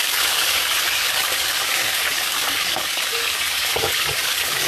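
Whole mojarra fish deep-frying in hot oil in a large round steel pan, the oil sizzling steadily. Two sharp clicks come about three and four seconds in.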